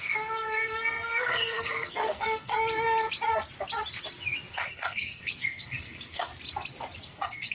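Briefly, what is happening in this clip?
Native chickens clucking and calling.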